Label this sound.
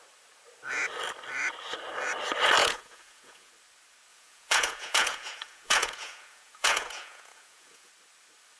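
shotgun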